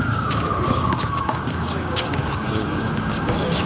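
Distant emergency-vehicle siren, its tone sliding down in pitch and fading over the first second and a half, over a steady low city rumble, with scattered short sharp high clicks.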